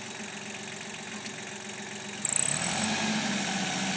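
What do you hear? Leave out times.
Kubota 19 hp compact diesel tractor engine running steadily as the tractor drives.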